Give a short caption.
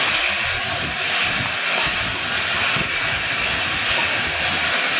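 LNER A4 steam locomotive venting steam in a loud, steady hiss.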